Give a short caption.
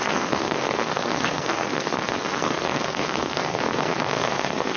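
Steady rain falling: a dense, even hiss of many small drops, with a few soft low thumps now and then.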